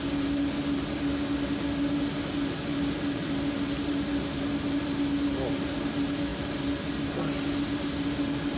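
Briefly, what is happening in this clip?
Steady machine hum of a running Gildemeister CTV250 Linear CNC lathe.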